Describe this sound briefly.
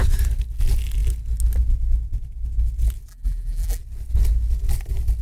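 Small screwdriver scraping, clicking and turning against a laptop's metal hinge and plastic casing, with irregular dull bumps as the laptop and screen are handled.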